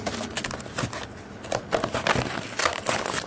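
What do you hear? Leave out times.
Clear plastic shrink-wrap crinkling and crackling in irregular bursts as it is torn and peeled off a sealed box of baseball cards and the packaging is handled.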